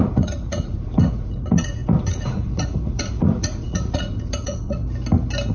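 Wire whisk clinking and knocking against the sides of a glass Pyrex measuring jug while mixing a stiff cookie dough. The clinks come irregularly, the loudest about three seconds in.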